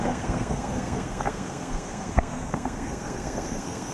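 Wind buffeting a GoPro microphone over a steady hiss of falling water, with one sharp click about two and a half seconds in.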